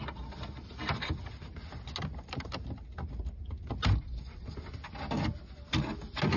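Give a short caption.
Plastic dashboard trim cover being pried out with a bent wire hook: irregular scraping and rattling of plastic and wire, broken by a few sharp clicks.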